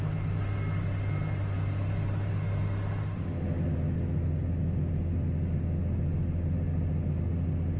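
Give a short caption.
Steady low drone of a vehicle's engine and running gear while driving along.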